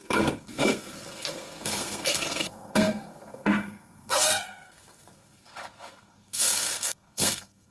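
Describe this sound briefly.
Cooking sounds at a steel pressure-cooker pot: oil poured in, food frying, and a ladle stirring, scraping and knocking against the pot, with clinks, in short separate snatches.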